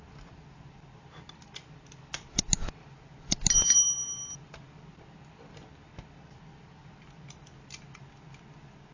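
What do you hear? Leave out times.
Plastic building bricks being handled and pressed together by hand.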